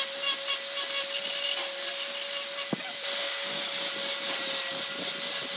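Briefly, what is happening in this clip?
Electric drill boring into wood in short bursts, its motor whine rising and falling with each squeeze of the trigger.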